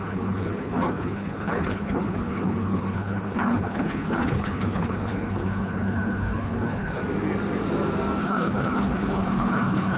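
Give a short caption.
John Deere log loader running under load, heard from inside its cab: a steady engine drone with a high whine that wavers up and down in pitch as the loader works.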